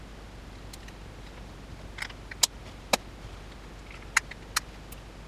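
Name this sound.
key fob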